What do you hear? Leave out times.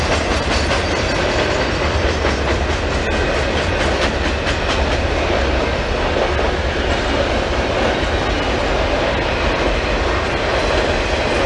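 Freight train passing at speed.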